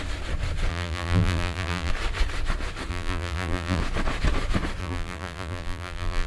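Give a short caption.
Close-miked rubbing and scratching of a wire scalp massager's prongs working through a wig's hair.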